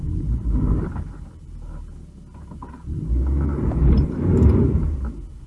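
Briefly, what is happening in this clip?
Jeep Grand Cherokee driving up a stony, leaf-covered track.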